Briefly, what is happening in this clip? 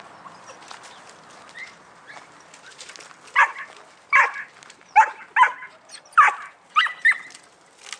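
Young podenco puppies yapping in quick bursts of short, high barks.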